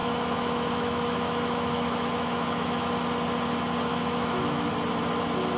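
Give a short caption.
Generator set's engine running steadily at a constant speed.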